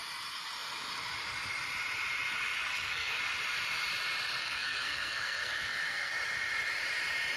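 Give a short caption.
Tiny electric motors of Märklin mini-club Z scale locomotives running on the track, giving a thin whir and hiss.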